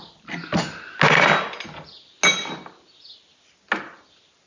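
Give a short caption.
Metal clicks, knocks and clatter as a 20 mm insert-blade bit is fitted into a Festool plunge router and its collet is tightened with a wrench. The clunks come irregularly.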